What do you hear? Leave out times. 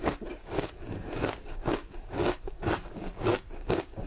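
Crushed ice being bitten and chewed close to a lapel microphone.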